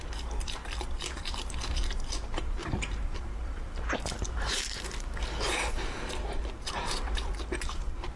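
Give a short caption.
Close-miked eating: bites and chewing of a soft purple sweet potato bread filled with molten chocolate, with irregular crackly mouth sounds all through.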